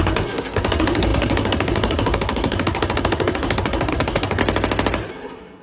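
Machine gun on a bipod firing on full automatic: a short burst, then one long unbroken burst of rapid, evenly spaced shots lasting about four and a half seconds. The firing stops about four and a half seconds in and its echo fades away.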